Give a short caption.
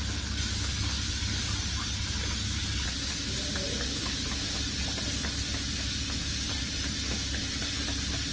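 Steady background hiss with a low hum under it.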